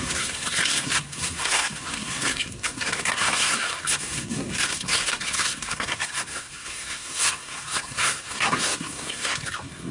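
Wet sloshing and squelching as hands work in muddy water at the bottom of a dug pit: a run of irregular splashes and sharp wet clicks.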